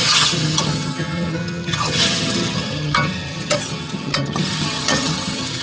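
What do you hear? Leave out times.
Seafood and sausage sizzling as they are stir-fried in a wok, the sizzle swelling each time the food is tossed, with frequent sharp clinks of the utensil against the pan.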